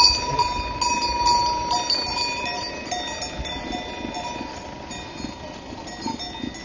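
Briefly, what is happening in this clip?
Many sheep bells clanking and ringing together from a large flock of sheep on the move, several bell tones overlapping and fading in and out.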